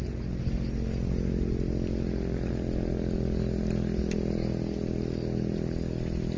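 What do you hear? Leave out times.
An engine running steadily at an even pitch.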